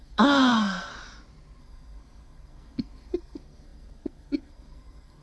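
A woman's short wordless exclamation, falling in pitch and breathy, about half a second in. A few faint brief sounds follow about three to four and a half seconds in.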